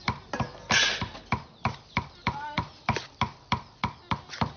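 Rapid, regular chopping knocks, about four a second. A short clucking call comes about two and a half seconds in.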